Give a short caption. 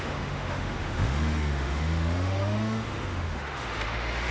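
Road traffic.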